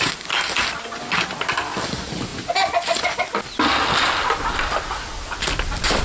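Chickens clucking, among scattered knocks, with a sudden rush of sawdust poured from a plastic bucket about three and a half seconds in; a rustling noise builds near the end.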